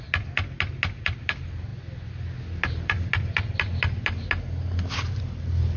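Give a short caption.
Wooden mallet rapping a wood chisel into the trunk wood of a Wrightia religiosa bonsai.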